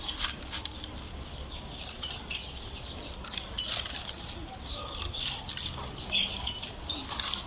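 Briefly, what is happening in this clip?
Rattan strands clicking, creaking and rustling against each other as a basket is woven by hand, in irregular light clicks with a sharper snap now and then. Faint high chirping runs underneath.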